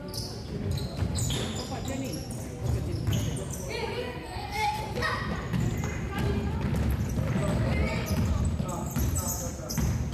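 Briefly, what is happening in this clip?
Basketball bouncing on a hardwood gym floor during play, in repeated short thuds, with players' and spectators' voices echoing in the hall.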